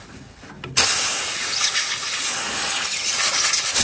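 A paper towel rubbing over the freshly knurled aluminium lathe workpiece makes a steady, hissing rasp. It starts faint and turns loud suddenly about half a second in.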